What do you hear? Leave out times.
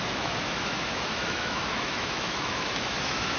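Steady, even hiss of outdoor background noise.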